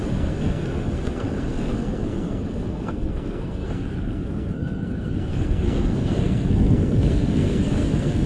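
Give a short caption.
Wind rushing over the microphone of a camera carried in flight on a tandem paraglider.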